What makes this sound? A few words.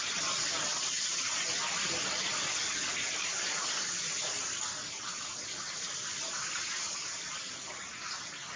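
background noise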